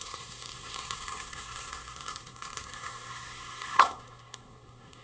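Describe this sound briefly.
Protective plastic film being peeled off a tablet screen.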